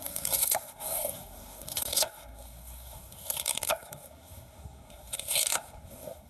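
Chef's knife slicing through a bundle of celery stalks on a wooden cutting board: four crisp crunching cuts about a second and a half apart, each ending in a knock of the blade on the board.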